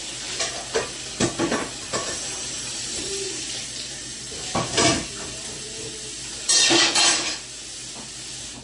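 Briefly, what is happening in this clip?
Kitchen pans, plates and utensils clattering and knocking.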